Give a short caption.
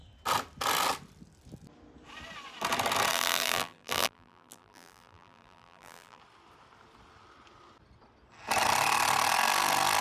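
Milwaukee cordless drill driving screws through a wooden nameboard into a boat's transom.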